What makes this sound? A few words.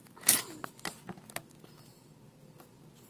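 handling noise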